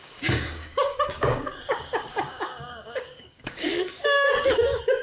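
Two women laughing together: a run of quick, repeated laughs for a few seconds, then higher-pitched laughs a little after three and a half seconds in.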